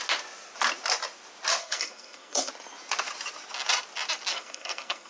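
Hard plastic parts of an Able Star aircraft-carrier transforming robot toy clicking and clacking as the toy is picked up and handled: a string of irregular sharp clicks.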